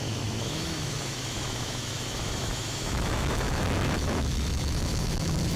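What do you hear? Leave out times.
Electric motors and propellers of a camera drone running close to the microphone: a steady high whine that wavers slightly in pitch.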